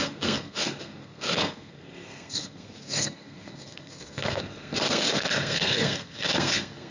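Flour bag rustling and crinkling as the meat-filled end of a stuffed pepper is pushed into the flour to coat it: a few short bursts, then a longer stretch of rustling over the last three seconds.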